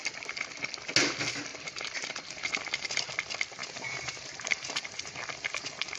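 A pot of pepper soup simmering, a steady crackle and pop of bubbles, while sliced onions are tipped in from a plate. A single louder clatter comes about a second in.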